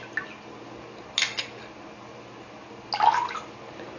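A metal spoon tipping spoonfuls of liquid into water in a glass measuring jug: a few short splashes and drips, with light taps of the spoon.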